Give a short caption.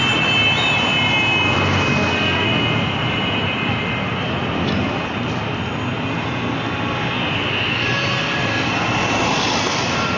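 Vehicle in motion on a highway: steady engine, road and wind noise.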